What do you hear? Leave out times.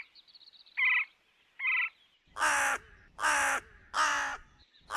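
A run of different bird calls, one kind after another: a few short sharp calls.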